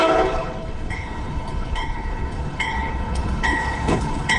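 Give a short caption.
Diesel locomotive air horn blowing a series of blasts for a grade crossing.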